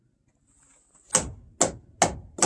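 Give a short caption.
Hammer blows during timber door-frame carpentry: a few scattered knocks.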